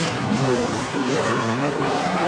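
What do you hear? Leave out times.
Several two-stroke motocross bikes racing, their engines revving up and down, many pitches overlapping as the riders work the throttle through jumps and turns.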